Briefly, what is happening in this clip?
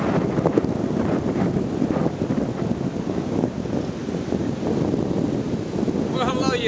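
Wind buffeting an outdoor microphone: a steady, loud low noise with gusty swells.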